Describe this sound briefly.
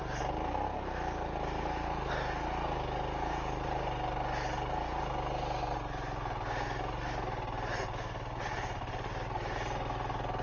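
Motorcycle engine running steadily under load while riding through soft sand, which is hard going.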